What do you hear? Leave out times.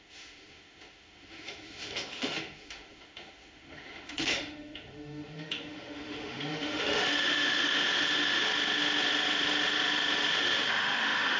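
Bauer B 8 B 35 mm cinema projector being started. A few clicks and knocks of its controls.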